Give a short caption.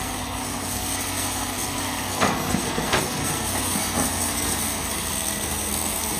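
Heavy diesel engines of a Komatsu PC450LC excavator and a mining dump truck running steadily.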